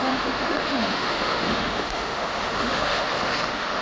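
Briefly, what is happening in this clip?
Shallow flooded creek running in a steady rush of water.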